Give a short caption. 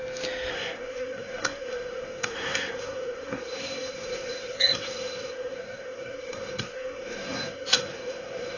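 Light clicks and taps of a chassis brace and screws being handled and fitted onto a 1/16 Traxxas E-Revo RC truck.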